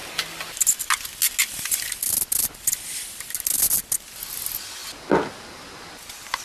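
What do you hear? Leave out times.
Hand tools and steel clicking, clanking and scraping irregularly against a BMW E30 limited-slip differential casing.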